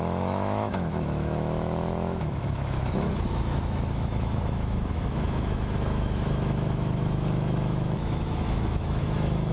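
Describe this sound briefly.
2008 Harley-Davidson Night Rod Special's liquid-cooled V-twin engine and exhaust, heard close from the rear footpeg while riding.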